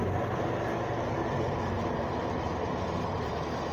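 Electric water pump with a newly replaced motor running steadily on its final test, pushing water into the pressure tank as the pressure builds; a steady, even whirring rush.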